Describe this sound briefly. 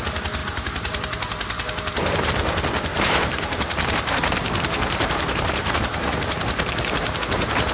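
Black Hawk helicopter running on the ground close by: a fast, steady chop of the rotor blades over a rushing noise.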